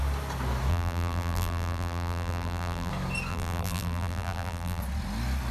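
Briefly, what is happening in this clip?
Heavy machinery's diesel engine running steadily under work.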